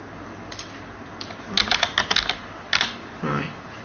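Computer keyboard keys being typed in a few short bursts of keystrokes, with one sharper single click about three seconds in.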